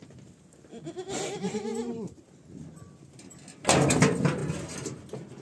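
Goat bleating: the end of one call at the start, then a second wavering call about half a second in. About three and a half seconds in, a sudden loud burst of rustling and knocking takes over.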